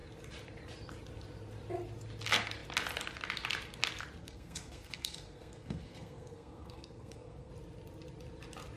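Plastic margarine pouch crinkling as it is squeezed out onto flour, a cluster of crisp rustles a few seconds in, over a faint steady hum.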